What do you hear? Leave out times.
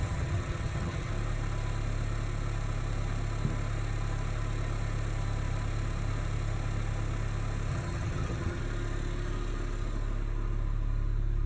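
2006 Mini Cooper R50's 1.6-litre four-cylinder W10B16A engine idling steadily with the bonnet open, running evenly.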